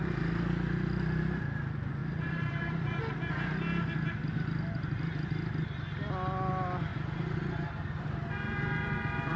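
Motorcycle engine running steadily in traffic, with vehicle horns honking: short repeated beeps about two and a half seconds in, then longer honks about six seconds in and again near the end.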